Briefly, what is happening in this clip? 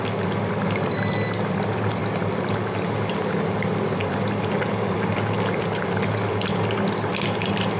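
Tel pitha batter deep-frying in hot oil in a karai: a steady sizzle with scattered small crackles and pops as the cake bubbles and puffs.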